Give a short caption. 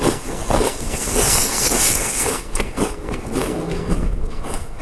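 Close-up eating sounds: crunchy bites and chewing of crisp snacks and flaky pastry, many sharp crackles, with a few bursts of crinkling.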